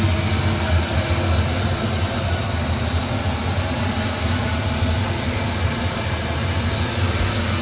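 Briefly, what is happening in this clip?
Steam launch's fired boiler and steam plant running: a steady low rumble with a hiss over it.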